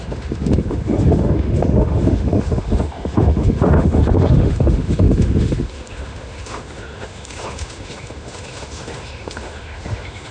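Footsteps of hard-soled shoes on wet pavement as people walk, under a loud low rumble that stops suddenly about five and a half seconds in, leaving quieter outdoor background.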